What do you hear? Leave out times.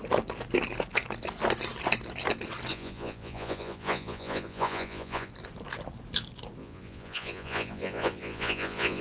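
Close-miked chewing of instant black-bean-sauce noodles topped with spicy pepper tuna: a dense, irregular run of quick mouth clicks and bites.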